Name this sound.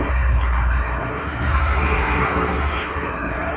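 pigeon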